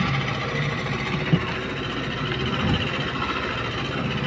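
Fishing boat's engine running steadily as the boat motors after a hooked tuna, with one short sharp knock about one and a half seconds in.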